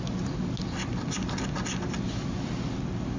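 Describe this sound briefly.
A coin scratching the coating off a paper scratch-off lottery ticket.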